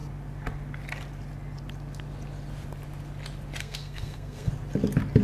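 Soft, sticky handling of freshly kneaded wheat-flour dough as gloved hands pull it out of a stainless-steel mixing bowl and drop it into a ceramic bowl, with scattered light clicks and a few soft knocks near the end. A steady low hum underneath.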